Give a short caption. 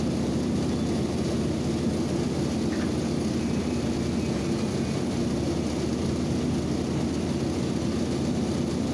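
Komatsu PC300 hydraulic excavator's diesel engine running at a steady drone under load while the machine carries and lowers a heavy precast concrete wall segment on a chain from its bucket.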